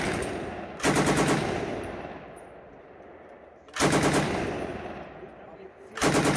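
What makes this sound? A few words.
machine gun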